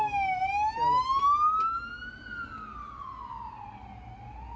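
Ambulance siren wailing, its pitch rising and falling slowly in a long, even cycle; it grows fainter about halfway through.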